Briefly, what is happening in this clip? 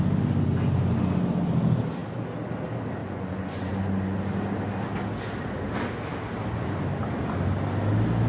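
Road traffic.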